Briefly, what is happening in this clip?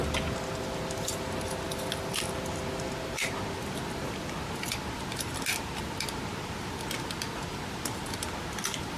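Stainless-steel folding camping utensil set being handled, its fork, spoon and knife clicking against each other and against the handle plates as they are folded and unfolded. It makes sharp metallic clicks at irregular intervals.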